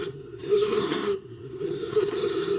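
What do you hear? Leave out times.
Wood lathe running with a steady hum while a hand-held turning tool cuts into a spinning oak blank, the cutting hiss starting and stopping in short passes.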